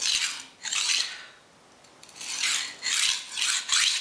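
A knife blade drawn across an oiled sharpening stone in about five swishing strokes: two close together, then a pause of about a second, then three more. These are light passes to take the burr off the edge.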